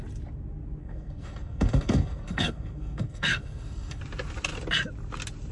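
A woman makes several short, loud throat sounds after a big gulp of fizzy Sprite through a straw, the carbonation catching her; the loudest come about one and a half seconds in, with smaller ones later. A steady low car rumble runs underneath.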